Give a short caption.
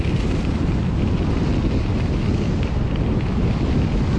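Steady, loud wind buffeting the microphone of a skier's body-worn camera during a downhill run, with skis hissing over hard-packed, tracked snow underneath.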